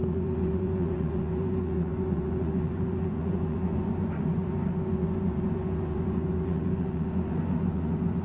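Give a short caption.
Tata Hitachi crawler excavator's diesel engine running steadily under working load as the boom and bucket dig, a deep hum with a constant whine over it.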